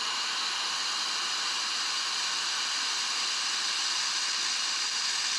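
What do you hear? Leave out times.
Compressed air hissing out of a Hatsan Flash PCP air rifle's air cylinder through its opened bleed screw as the cylinder is degassed.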